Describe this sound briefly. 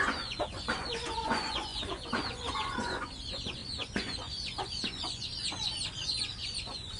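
Chickens clucking.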